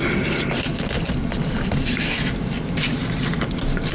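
Paper slips being handled on a tabletop: light rustling and a few short taps and clicks, most of them about a second in.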